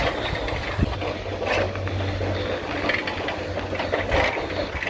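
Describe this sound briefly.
Bicycle ridden over a rough dirt road.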